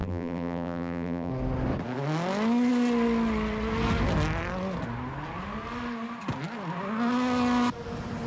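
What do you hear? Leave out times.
Ford Fiesta rally car engine revving hard while the car drifts, its pitch climbing and dropping again and again, at times held level at high revs, with tyres squealing at times.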